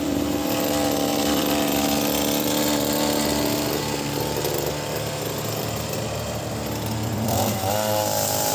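Two-stroke engine of a 26cc Ogawa multi-tool brush cutter running steadily, its pitch shifting as it is revved about seven and a half seconds in.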